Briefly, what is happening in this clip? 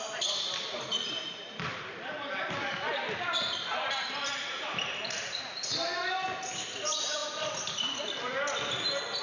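Basketball game play on a hardwood gym court: a basketball bouncing repeatedly on the floor and short, high sneaker squeaks, with players' voices calling out in a large, echoing hall.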